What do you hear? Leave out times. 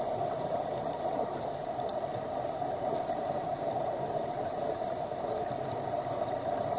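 Underwater sound on a scuba dive: a faint, steady hiss.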